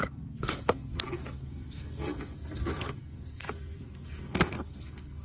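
Small die-cast toy cars clinking and knocking against one another and the metal basin as they are rummaged through by hand: a handful of short sharp clacks scattered through, over a steady low hum.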